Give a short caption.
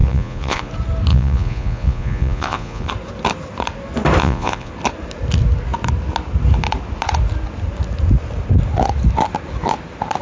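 Close-miked biting and crunching of a hard, chalky black lump: irregular sharp cracks and crunches, with chewing between them.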